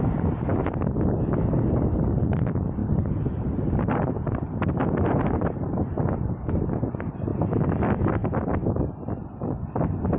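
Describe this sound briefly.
Wind buffeting a phone microphone outdoors, a low, uneven rushing noise that surges and eases in gusts.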